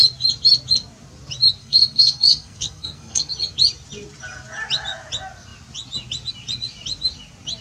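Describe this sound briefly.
Young chicks peeping: rapid runs of short, high peeps.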